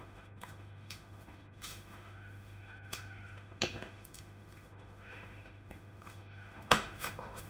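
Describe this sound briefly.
Close-up wet chewing and lip-smacking while eating rice and mutton chana masala by hand, with sharp smacks at irregular moments; three are much louder than the rest.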